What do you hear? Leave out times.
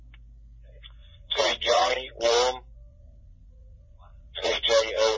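Sheriff's dispatch radio traffic played back on a Uniden police scanner: short, garbled transmissions with gaps between them, over a steady low hum.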